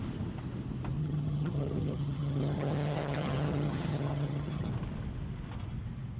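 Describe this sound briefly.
A vehicle driving, its engine and tyres running steadily with a low rumble.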